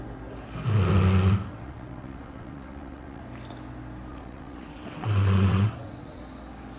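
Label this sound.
dog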